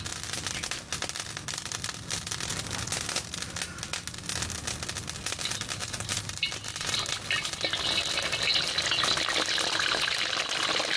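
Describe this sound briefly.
Frog pieces deep-frying in hot oil in a wok over a wood fire.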